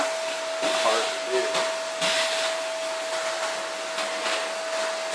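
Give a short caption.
A steady motor-like whir with a constant whine, with irregular rubbing and knocking noises close to the microphone as fingers brush against it.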